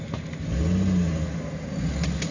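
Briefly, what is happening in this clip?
Nissan Patrol's engine running at low revs while crawling through mud.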